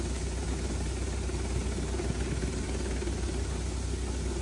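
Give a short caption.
Tractor-driven Vishwakarma multicrop thresher running steadily while threshing sesame plants: a constant low engine hum with a broad rushing noise over it, unchanging throughout.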